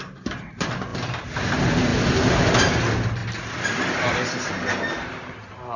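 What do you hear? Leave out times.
Corrugated metal roller garage door being opened by hand.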